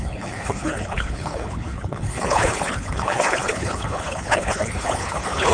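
River water sloshing and splashing around hip waders as someone wades through it, busier with splashes from about halfway through.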